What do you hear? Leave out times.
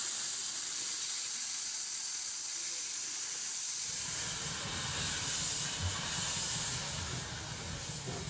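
Narrow-gauge steam locomotive.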